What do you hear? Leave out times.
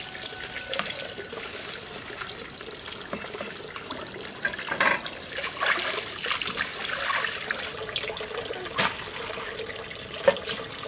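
Water sloshing and splashing in a plastic basin as something is washed by hand.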